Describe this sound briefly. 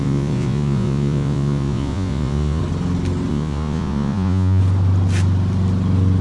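Steady low engine hum, like a motor vehicle running nearby, with a pitch that wavers slowly.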